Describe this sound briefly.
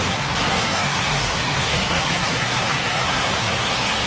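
Steady outdoor background noise.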